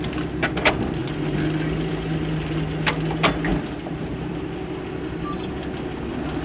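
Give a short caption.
Dodge A108 van's engine running as the van drives slowly, heard from inside the cab.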